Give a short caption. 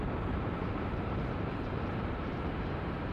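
Wind rushing over a microphone on a hang glider in flight: a steady, loud, deep rush of air, with a faint steady high tone under it.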